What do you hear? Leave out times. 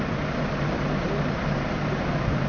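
A heavy engine running steadily with a constant low hum, under an even rushing noise.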